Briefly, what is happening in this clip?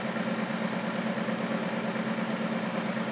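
A fan running with a steady hum, strongest low down with a fast even pulse in it.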